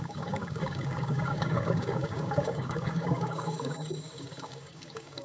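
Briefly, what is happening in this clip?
Scuba diver's breathing heard underwater.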